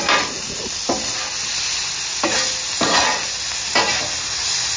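Sausage, peppers, onions and mushrooms sizzling on a steel flat-top griddle while a metal spatula scrapes across the surface several times, pushing the food into a pile.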